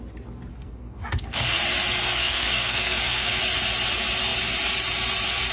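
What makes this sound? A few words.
power drill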